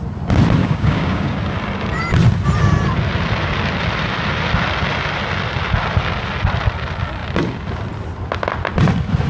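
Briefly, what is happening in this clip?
Aerial fireworks shells bursting.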